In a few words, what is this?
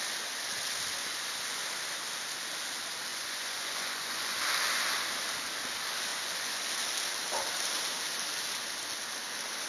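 sleet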